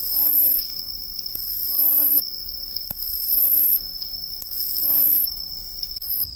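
Umaoi katydid (Hexacentrus) singing its well-known 'sui-tchon' call. Four shrill calls, each swelling over most of a second and cutting off abruptly, come about every second and a half.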